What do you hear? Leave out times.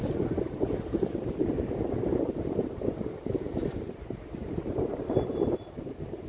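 Wind buffeting the microphone on the deck of a moving ship, coming in gusts.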